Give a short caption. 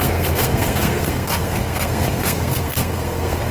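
A blade chopping at the roots of a mustam tree stump being dug out.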